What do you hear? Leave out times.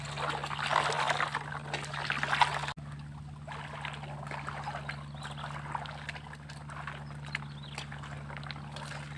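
Water sloshing and trickling in a plastic gold pan as it is swirled and dipped in a shallow stream, washing sand away to leave the heavier gold-bearing material.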